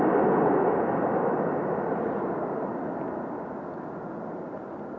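Wide-body jet airliner's engines on the runway: a broad, rushing jet roar that fades steadily as the aircraft rolls away.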